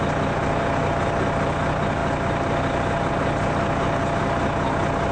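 A fire engine's heavy engine running steadily, with a thin steady whine above it.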